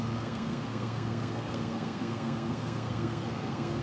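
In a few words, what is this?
machine hum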